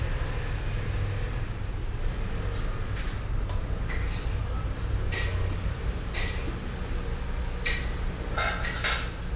Guangming St., Xindian Dist., New Taipei City - Beef noodle shop
Beef noodle shop
New Taipei City, Taiwan, 5 December 2016